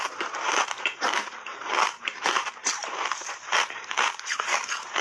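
Close-miked chewing and biting of refrozen block ice coated in matcha powder: a rapid, irregular run of crisp crunches as the ice is broken up in the mouth.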